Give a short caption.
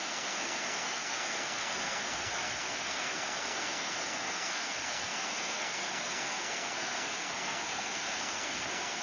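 Waterfall pouring from a cliff into a plunge pool.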